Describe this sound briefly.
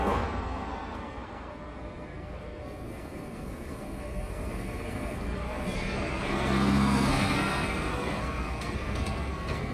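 Rumble of a San Francisco Muni light rail train pulling into an underground subway station.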